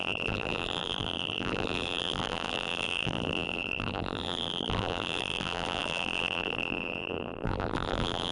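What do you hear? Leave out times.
Fireworks display going off overhead.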